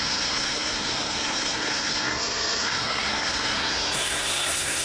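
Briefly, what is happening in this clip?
Pressure-washer water jet spraying onto a scooter's rear wheel and exhaust muffler, a steady hiss of water striking metal and splattering off.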